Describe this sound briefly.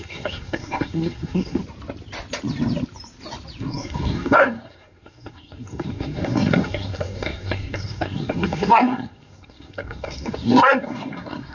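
Several dogs and puppies eating from one metal bowl, with a continuous low rough noise of eating and jostling.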